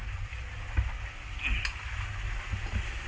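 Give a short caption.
Steady low rumble aboard a wooden outrigger fishing boat at sea, with a few faint knocks scattered through it.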